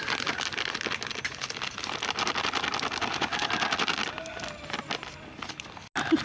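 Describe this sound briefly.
Hands mixing raw chicken wings with chili paste in a metal bowl.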